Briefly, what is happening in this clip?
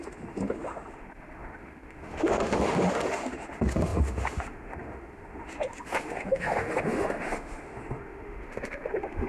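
Kayak being paddled into a grassy bank.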